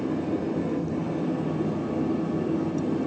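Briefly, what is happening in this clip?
Small hand hammer striking hot iron on a small Viking-style stake anvil set in a stump, forging a nail.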